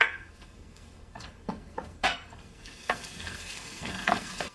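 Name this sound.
gas stove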